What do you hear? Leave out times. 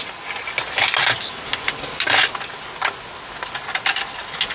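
Plastic housing of a Mr. Heater Buddy propane heater being fitted back together by hand, with a hand screwdriver turning its screws: irregular clicks, knocks and rattles of plastic and tools.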